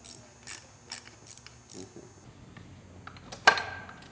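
Ratchet wrench clicking in an even rhythm, about two or three clicks a second, while tightening valve cover bolts. Later, one loud metal clank with a short ringing note as a clutch assembly is set against the flywheel.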